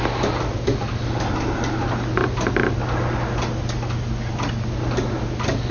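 Escapements of 3D-printed PLA pendulum clocks ticking steadily, about two ticks a second, over a faint steady low hum.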